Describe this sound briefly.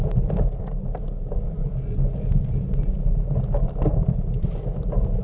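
Wind buffeting the microphone as a steady low rumble, with scattered short clicks and knocks over it.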